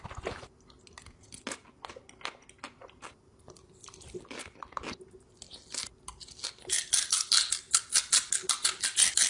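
A person chewing a crunchy, sauce-covered Flamin' Hot Cheetos mac 'n cheese close to the microphone. Crackles from a spoon working the cup come first, then scattered clicks, and near the end a fast, even run of crunches, about six a second.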